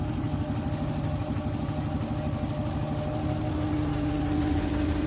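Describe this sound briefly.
MasterCraft X-2's Indmar MCX 350 V8 inboard engine idling steadily while it warms up toward operating temperature so its thermostat opens.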